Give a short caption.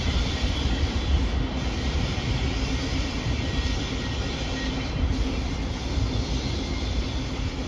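Slow-moving locomotive set pushed by a ChME3T diesel shunter: heavy steel wheels rumbling and clacking over rail joints and points, with a faint high wheel squeal coming and going, over the low running of the diesel engine.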